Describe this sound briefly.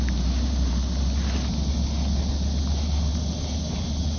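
Footsteps through grass, with a steady high buzz of insects behind.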